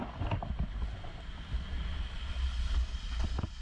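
Off-road jeep driving through a shallow river: water splashing and spraying, over a low engine rumble and wind buffeting the microphone. A few sharp splashes about half a second in and again near the end.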